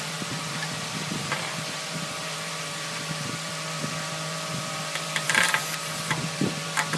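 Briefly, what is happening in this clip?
A steady machine hum, with scattered light clicks and knocks as a small turned wooden disc is handled and fitted on the lathe bed.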